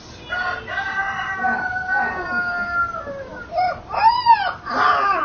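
A rooster crowing: one long call that slowly falls in pitch, followed by a few short rising-and-falling calls.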